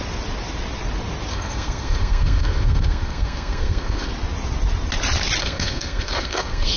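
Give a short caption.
Footsteps across grass and fallen leaves.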